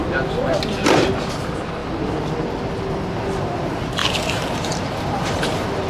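The small glass door of a FEBO automat vending compartment snapping shut with one sharp click about a second in. Faint small clicks of handling follow about four seconds in, over a faint steady hum.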